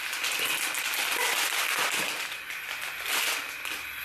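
Clear plastic packaging crinkling and rustling as it is handled, with a louder crinkle about three seconds in.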